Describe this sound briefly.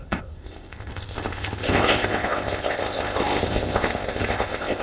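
Riding noise from a moving e-bike.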